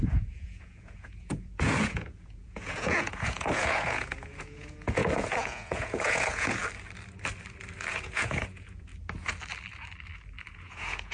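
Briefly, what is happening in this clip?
Cardboard pizza box being stamped on and crushed underfoot by running shoes on carpet.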